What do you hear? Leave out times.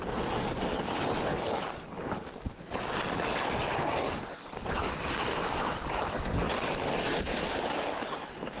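Skis hissing and scraping over packed snow through a series of turns.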